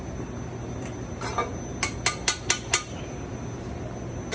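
Metal kitchenware clinking: sharp knocks of pans and utensils, with a quick run of about five clinks around two seconds in and another near the end, over a steady low kitchen hum.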